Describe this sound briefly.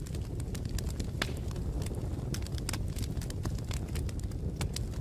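Wood fire crackling.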